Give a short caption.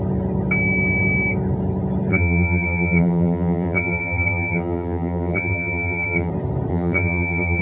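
Heavy mining machinery running steadily.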